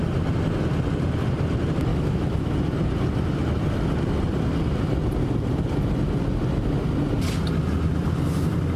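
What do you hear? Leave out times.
Road and engine noise inside a vehicle's cabin while driving on snowy roads.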